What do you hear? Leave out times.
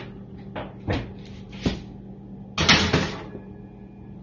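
Electric range's oven door opening and a metal baking sheet going into the oven: scraping and a few short clunks.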